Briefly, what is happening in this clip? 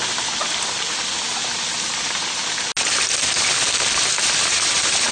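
Breaded pork cutlets deep-frying in a wide pan of hot oil.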